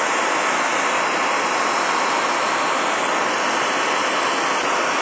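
Handheld blowtorch flame hissing steadily as it heats a coil of spring steel red-hot so the spring can be straightened.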